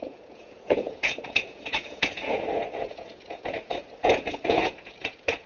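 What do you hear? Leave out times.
A wolfdog pawing at a sliding glass door: bursts of claw scratches, clicks and door rattling.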